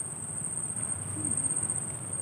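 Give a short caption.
Insects in the mangroves making a steady, unbroken high-pitched trill, over a faint low rumble.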